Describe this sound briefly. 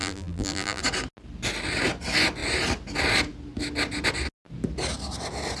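Pencil scratching on paper in quick strokes, drawing lines.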